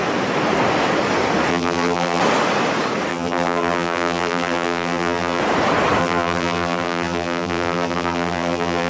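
Ocean surf: a steady rush of waves that swells and eases every few seconds.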